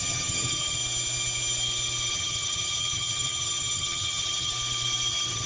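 Bandsaw running with a steady hum and a high whine while it cuts through a thick wooden board.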